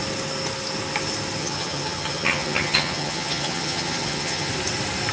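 Sliced onion and whole spices sizzling in hot oil in an aluminium pot, a steady frying hiss with a few soft clicks as a wooden spatula stirs.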